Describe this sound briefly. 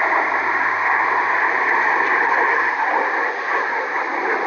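Distant jet engine noise from a formation of Canadair CT-114 Tutor jets: a steady, even rushing roar.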